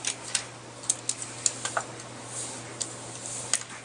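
Irregular light clicks and taps of hard plastic as a transformable toy car is handled and toy figures are shifted about on a tabletop, with a little soft rubbing partway through.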